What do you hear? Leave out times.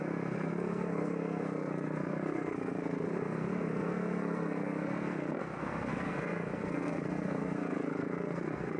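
Enduro dirt bike engine running at low revs, its pitch rising and falling with the throttle as the bike picks its way over rough ground. Occasional knocks and clatter.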